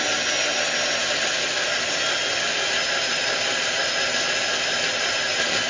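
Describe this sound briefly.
Electric drill running steadily, spinning a worn motor armature while a hand file is held against the copper commutator, scraping it to true up its worn surface.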